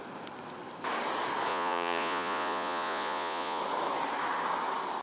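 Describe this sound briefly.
Fire engine siren wailing.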